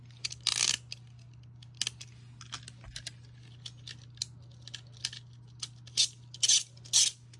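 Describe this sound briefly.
Small plastic and metal Beyblade parts clicking and clinking as tops and launchers are handled.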